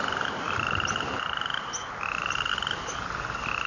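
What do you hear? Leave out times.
A chorus of frogs calling.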